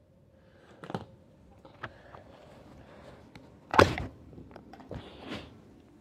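Plastic slime tubs being handled: a few light knocks, then a loud plastic clack about three and a half seconds in, followed by a short scraping rustle.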